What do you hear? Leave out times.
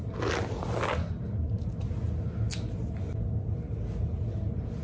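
Hair being brushed and handled close to the microphone.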